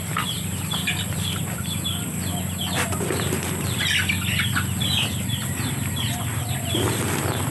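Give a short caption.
Dry, powdery rice bran being scooped from a sack with a plastic dipper and poured into a plastic bucket, over and over: a soft rustling, scraping pour with light knocks of plastic on plastic.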